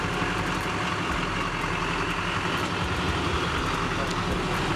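Chevrolet Duramax 6.6-litre turbo-diesel V8 idling steadily.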